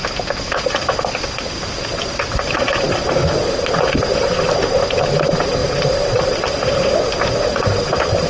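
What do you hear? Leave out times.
Underwater ambience picked up by a submerged camera: sparse, irregular sharp clicks and crackles over a faint steady hiss, with a thin steady high tone throughout.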